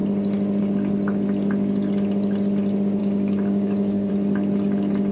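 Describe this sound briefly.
Cookology CMDW2 tabletop dishwasher filling with water: a steady low hum from the machine.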